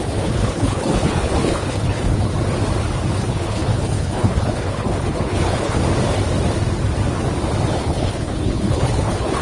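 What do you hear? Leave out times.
Wind buffeting the microphone and water rushing past a moving boat, over a low steady hum.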